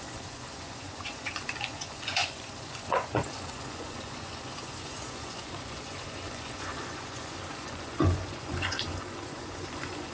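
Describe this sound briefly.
Metal tongs clicking and knocking against a frying pan as pasta is dropped into tomato and eggplant sauce and tossed, a handful of sharp clacks over a faint steady sizzle of the simmering sauce.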